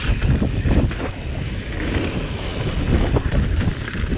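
Wind rushing over a helmet-mounted camera's microphone as a mountain bike rides down a dirt singletrack, with the rumble of the tyres on the ground and frequent short clicks and knocks from the bike rattling over the bumps.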